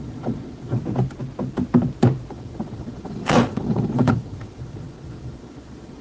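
A scatter of small clicks and light knocks, with one sharp, louder knock about three seconds in.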